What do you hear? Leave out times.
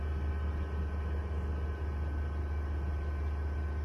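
Boat engine running steadily.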